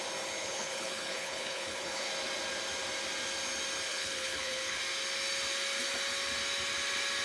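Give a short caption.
A small 2.5-gallon wet/dry shop vacuum spins up and runs with a steady whine as it sucks dryer lint up its hose.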